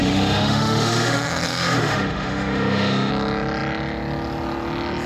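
A 6.2L V8 with true dual exhaust and Black Widow Race Venom mufflers accelerates hard as the truck drives away. The engine note climbs, drops sharply about one and a half seconds in at an upshift, then climbs again more slowly as it fades into the distance.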